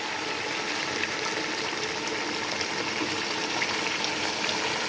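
Lamb curry gravy boiling in a nonstick wok over high heat, just topped up with boiled water: a steady bubbling hiss.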